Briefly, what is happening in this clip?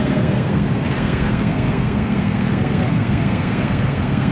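Steady road traffic noise from a busy city avenue: engines running and vehicles passing, with a constant low hum.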